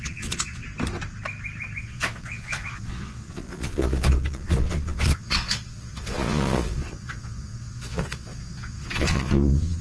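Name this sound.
whistling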